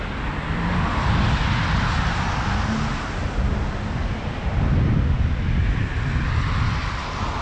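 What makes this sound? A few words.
wind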